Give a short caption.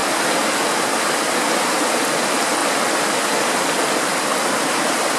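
Shallow, rocky mountain stream rushing and splashing over stones and small rapids: a steady, even water noise.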